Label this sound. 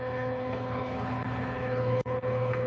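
thickness planer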